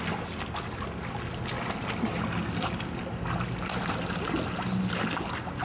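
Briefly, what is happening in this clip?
A swimmer's strokes splashing and sloshing in pool water, with irregular short splashes over a steady wash of water noise.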